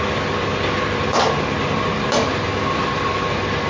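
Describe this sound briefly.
Metal spatula scraping and knocking against a large aluminium pot as cooked rice is stirred into egg masala for egg fried rice.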